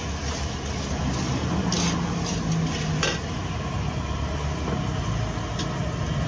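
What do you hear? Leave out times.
Scattered sharp clinks and clatters of utensils and dishes over a steady low rumble.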